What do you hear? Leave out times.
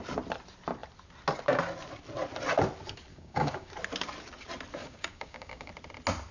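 Scattered clicks, taps and light scrapes of a plastic car side-mirror assembly being handled while a tape-wrapped wire coat hanger is pushed through its wiring grommet.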